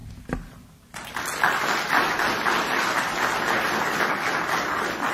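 Audience applauding, starting about half a second in after a couple of soft low thumps.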